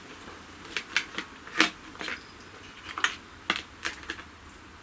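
Irregular small clicks and taps of hands handling the wiring and small plastic fittings on a model-aircraft petrol engine that is not running, about a dozen in all, the loudest about two seconds in.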